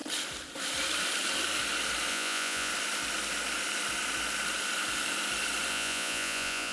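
Electric grinder running, grinding dal into a paste: a short pulse, then steady running from about half a second in, easing slightly near the end.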